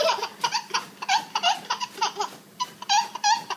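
Toddler laughing in a long string of short, high-pitched bursts, about four a second.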